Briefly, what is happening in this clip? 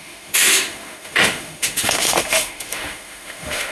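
A few sharp knocks and clicks of things being handled.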